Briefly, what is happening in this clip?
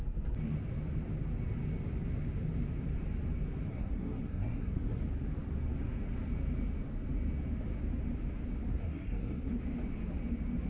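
Steady low rumble of an N700S Shinkansen train running, heard from inside its onboard lavatory and washroom.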